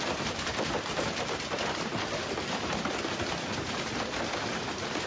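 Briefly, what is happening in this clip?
Heavy hail pelting down, hailstones striking in a dense, unbroken clatter that holds steady.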